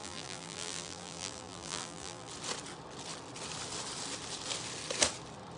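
Thin clear plastic packaging bag crinkling and rustling as it is handled and a silicone pop-it toy is pulled out of it, with a sharp snap a little after four and a half seconds in.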